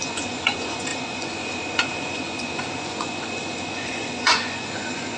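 A spatula knocking against the side of a metal cooking pot while stirring rice in broth: three short clicks, the loudest a sharp knock about four seconds in, over faint steady background noise.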